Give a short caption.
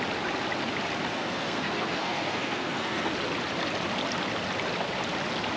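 River water rushing steadily past, with a few faint short knocks through it.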